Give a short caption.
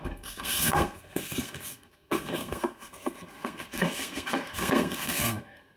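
Cardboard box flaps being pulled open and handled: irregular scraping and rubbing of cardboard.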